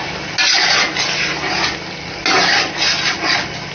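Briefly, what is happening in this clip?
Slotted metal spatula stirring tomato puree into soya chunks and potatoes in a metal pot, with irregular scrapes and clanks against the pot over a steady sizzle.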